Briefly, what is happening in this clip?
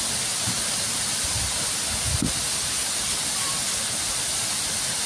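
Steady high-pitched hiss in the background.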